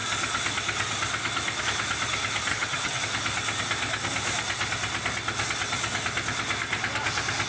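Vertical log band saw running and cutting through a long tree trunk as it is fed along the table: a steady machine sound with a rapid, even pulsing and a high steady whine.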